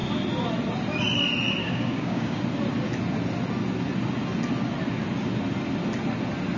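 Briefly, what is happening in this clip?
CRH high-speed electric train pulling into the platform and rolling past at low speed.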